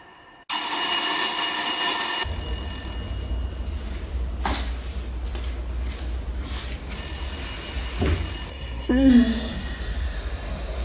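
Landline desk telephone ringing: one ring about a second and a half long, then a low steady hum.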